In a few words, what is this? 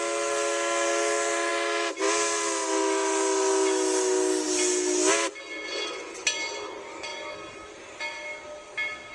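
steam locomotive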